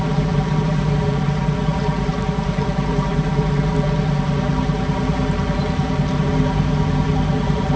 small microphones in the pipe by the river. additional channel: electromagnetic antenna Priezor